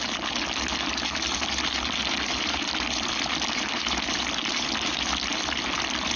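Coconut-milk sauce of chicken-pork adobo simmering in a wide pan, bubbling steadily with fine crackles.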